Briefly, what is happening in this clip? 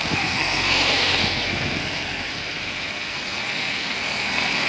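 Vehicles passing on a rain-wet road.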